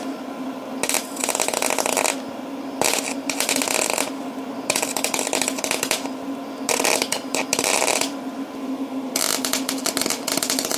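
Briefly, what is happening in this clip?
MIG welding in short stop-start bursts, a crackling sizzle each time the arc is struck, stitching a steel repair patch onto a car's rusted body. About a dozen bursts.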